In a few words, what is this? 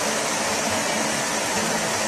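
river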